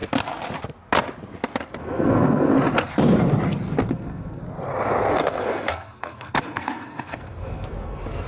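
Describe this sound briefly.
Skateboard wheels rolling on concrete, broken by many sharp clacks of the board popping and landing.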